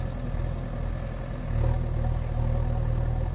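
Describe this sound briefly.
JCB 3DX Eco Expert backhoe loader's four-cylinder diesel engine running as its front loader bucket pushes soil.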